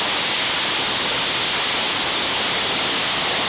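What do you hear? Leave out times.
Jet engines of an F/A-18 Hornet-type fighter running on an aircraft carrier's catapult.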